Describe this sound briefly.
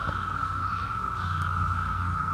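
A dense chorus of Brood X periodical cicadas: a steady, unbroken high drone. Faint bird chirps sound above it and a low hum runs beneath it.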